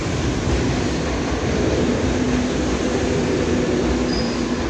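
Madrid Metro train running along the platform: a loud, steady rumble of wheels on rail, with a steady hum joining about two seconds in.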